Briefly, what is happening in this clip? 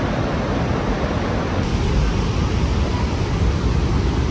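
The Rhine Falls, a large waterfall, rushing steadily.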